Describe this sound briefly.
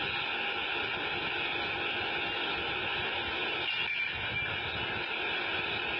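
Steady, loud mechanical running noise, a constant hum and rush with no break or change.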